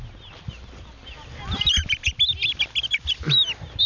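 Young meat chick peeping: faint chirps at first, then from about two seconds in a loud, rapid run of short, downward-sliding peeps.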